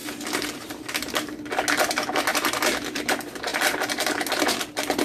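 Paper pouch of instant sugar-free pudding mix rustling and crinkling in quick, irregular clicks as it is shaken and squeezed to empty the powder into a bowl.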